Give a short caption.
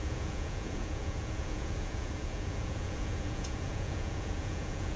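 Steady flight-deck noise of a Boeing 737-800 on the ground with its CFM56 engines running: a low rumble under an even air-conditioning hiss.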